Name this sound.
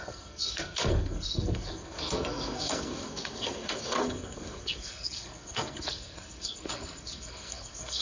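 knocks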